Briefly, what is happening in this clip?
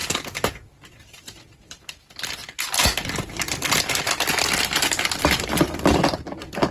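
Small plastic accessory bag crinkling as its tape is torn open and the doll accessories inside are handled.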